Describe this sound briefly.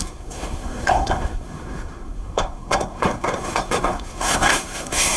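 Metal parts of a homemade sawmill frame clinking and knocking together as they are handled and fitted: a scattering of separate knocks, a few with a short metallic ring.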